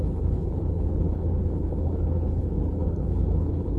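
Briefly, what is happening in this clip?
Steady low rumble inside a car's cabin while it waits stopped in city traffic.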